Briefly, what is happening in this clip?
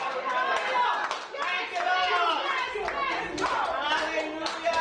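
Church congregation clapping steadily while many voices call out together in praise.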